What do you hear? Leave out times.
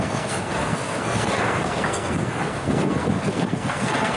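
Double-stack intermodal freight cars rolling past close by: steady wheel-on-rail noise packed with rapid clicking over rail joints.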